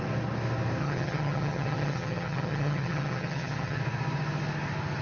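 Diesel locomotives of a coal train's mid-train helper set passing close by, their engines running steadily under a constant din of wheels and cars on the rails.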